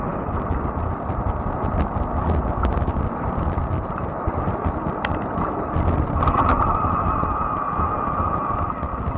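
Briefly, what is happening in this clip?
Fat-tire electric bike riding on pavement.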